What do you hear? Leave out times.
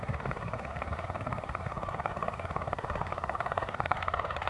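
Robinson R22 Beta piston helicopter approaching to land, its rotor and engine making a steady drone.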